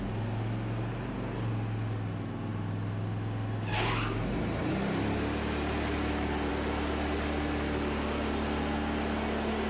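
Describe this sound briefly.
Wood-Mizer band sawmill's engine running steadily while its band blade cuts through a cedar log.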